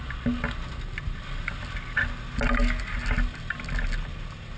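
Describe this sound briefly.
Lifted four-wheel-drive Toyotas crawling slowly over rough dirt and rock: a low engine rumble under irregular knocks and clunks from tyres and suspension working over the ground, with a few louder thumps.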